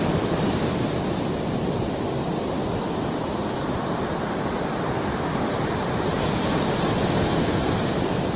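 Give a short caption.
Atlantic Ocean surf on a sandy beach: a steady rushing wash.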